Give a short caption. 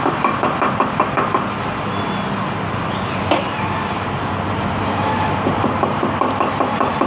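Kitten chewing food close up.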